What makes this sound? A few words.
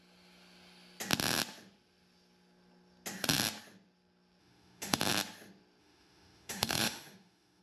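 MIG welder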